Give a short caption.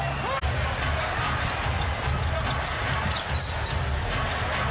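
Basketball arena game sound: a steady crowd murmur filling the hall, with a basketball being dribbled on the hardwood court.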